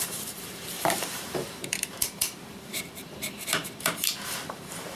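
Screwdriver tip scraping and clicking inside the plastic carbon-brush holder of an electric chainsaw motor, a handful of sharp, irregular clicks and scrapes, more of them from about two seconds in. The holder is being scraped clean so the brushes slide freely, because sticking brushes are suspected.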